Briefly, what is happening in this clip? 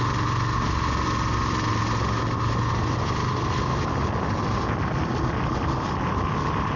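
A motor vehicle on the move.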